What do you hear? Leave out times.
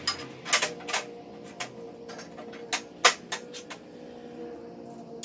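Metal clinks and knocks as steel aerator brackets, bolts and washers are handled and fitted by hand.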